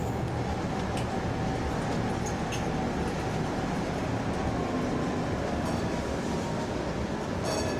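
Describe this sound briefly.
Electric rail car running, heard from inside the passenger cabin: a steady heavy rumble.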